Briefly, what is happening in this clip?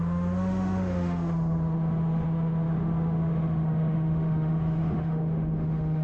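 Snowmobile engine running under way, its pitch mostly holding steady and rising and falling with the throttle several times.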